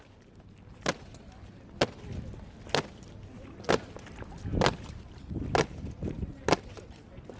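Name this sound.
marching footsteps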